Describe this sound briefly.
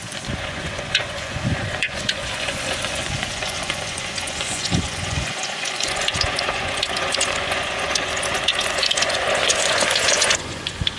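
Oat-coated fish pieces deep-frying in hot oil.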